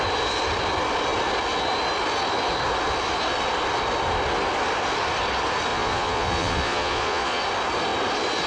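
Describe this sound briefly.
Antonov An-225's six turbofan engines running steadily at low power as the aircraft taxis, a constant jet whine over a broad rush of noise.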